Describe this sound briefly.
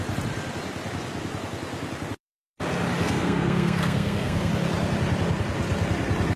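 Steady rushing noise of a fast-flowing, flooded river and wind on the microphone, broken by several brief dropouts.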